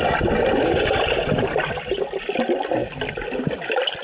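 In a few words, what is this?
water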